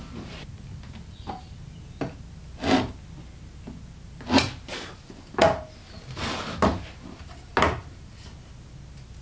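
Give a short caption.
Hand tools and board panels handled on a workbench: about six knocks and clacks as a metal rule, a large square and a saw guide rail are picked up and set down on white furniture board, with lighter taps and sliding scrapes between them.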